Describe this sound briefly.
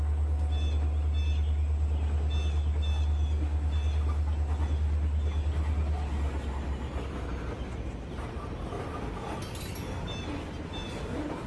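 N scale model train, an Erie Lackawanna GP7 pulling autoracks and boxcars, running past on the track. A low steady hum runs under a thin high whine, and the wheels click in quick pairs over the rail joints.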